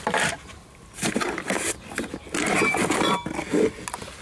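Small metal tool accessories, wrenches and an adaptor, clinking and knocking as they are handled and set down, in a string of short sharp knocks with a brief metallic ring on a few of them.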